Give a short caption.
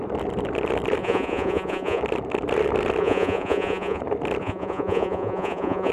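Bicycle rolling over rough, cracked asphalt, heard through a bike-mounted camera.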